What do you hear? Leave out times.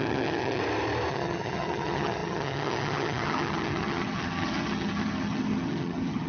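A pack of WISSOTA Midwest Modified dirt-track cars running together, their V8 engines making a dense, layered drone.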